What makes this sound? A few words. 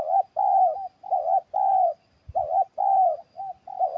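dove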